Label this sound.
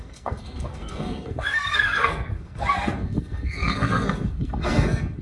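horse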